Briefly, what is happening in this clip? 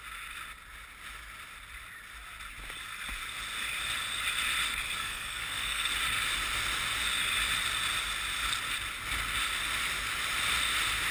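Rushing noise of downhill skiing picked up by a helmet-mounted GoPro: wind and skis hissing over packed snow, with a low rumble underneath. The noise swells and eases several times.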